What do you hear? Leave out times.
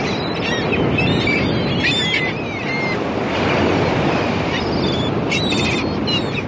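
Sea surf washing in a steady rush that swells and ebbs.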